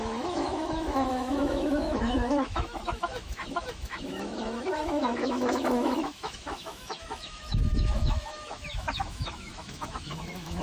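Chickens clucking, with two long wavering calls in the first half and a brief low thump about seven and a half seconds in.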